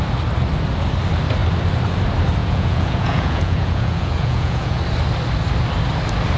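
Boat engines running steadily with a low drone.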